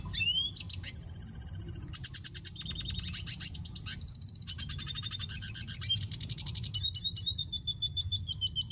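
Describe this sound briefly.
Male red siskin singing.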